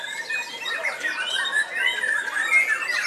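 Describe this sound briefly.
White-rumped shamas (murai batu) singing together: a dense, unbroken chorus of overlapping whistles, trills and chirps.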